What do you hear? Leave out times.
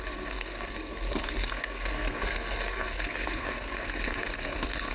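Mountain bike riding over a dirt trail: tyre noise on the dirt, with uneven clicks and rattles of the bike over bumps and a steady low rumble of wind on the microphone.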